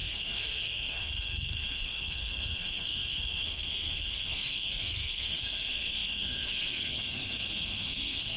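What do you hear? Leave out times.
Chorus of tropical forest insects.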